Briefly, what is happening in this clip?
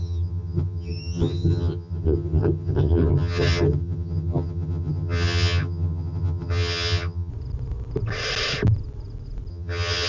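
Barn owls in a nest box: several short, high, twittering calls with scratches and knocks of movement on the nest floor.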